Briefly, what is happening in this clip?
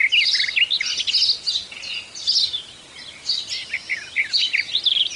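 Small birds chirping, a busy run of quick, high, sliding notes in bursts with short lulls between.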